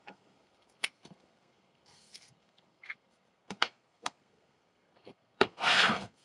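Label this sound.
paper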